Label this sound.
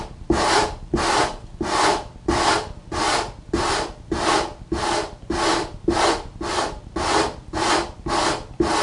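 sanding block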